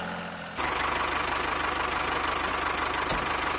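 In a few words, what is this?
tractor engine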